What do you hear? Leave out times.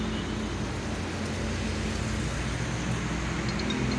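Road traffic: a motor vehicle's engine drones steadily and grows louder, rising sharply in pitch just before the sound cuts off suddenly.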